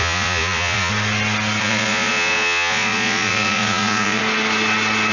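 Two-stroke ATV engine held at high, steady revs under load with its rear tyres spinning on concrete in a burnout; the pitch steps up slightly twice.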